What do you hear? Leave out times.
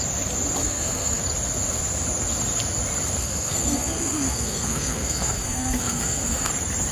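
Steady, high-pitched drone of insects.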